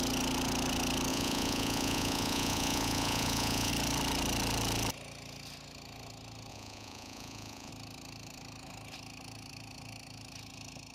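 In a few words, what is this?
snow machine engine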